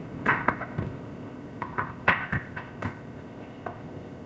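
Small glass essential-oil bottles and their caps clicking and clinking as they are handled, opened and set down on a table: a string of irregular sharp taps, the loudest about half a second and two seconds in.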